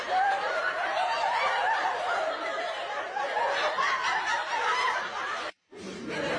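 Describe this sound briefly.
A group of people laughing together, many voices overlapping.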